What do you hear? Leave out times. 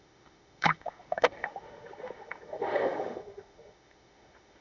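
Water sounds picked up by a camera at and under the sea surface: a few sharp clicks.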